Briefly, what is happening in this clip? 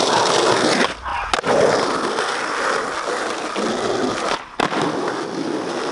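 Skateboard wheels rolling over smooth stone paving, with several sharp clacks of the board popping and landing.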